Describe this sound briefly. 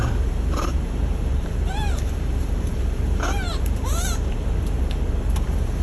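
Yakushima macaques (Japanese macaques) calling: about four short calls, each rising and falling in pitch, spread across the stretch over a steady low background rumble.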